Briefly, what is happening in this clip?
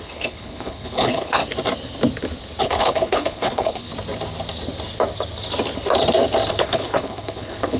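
Scattered light knocks, clicks and rustling of hands-on work inside a boat's console as a wiring harness is fed through a hole in the sideboard and its clamp.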